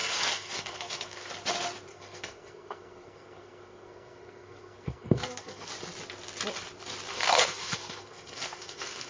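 Plastic packaging rustling and crinkling in short spells as it is handled, with a dull thump about five seconds in.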